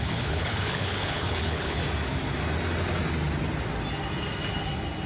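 Maruti Suzuki Baleno's engine running with a steady low rumble as the car creeps slowly forward.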